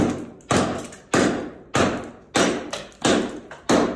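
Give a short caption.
A hatchet blade striking old VCT floor tiles, knocking them loose from the tile floor underneath.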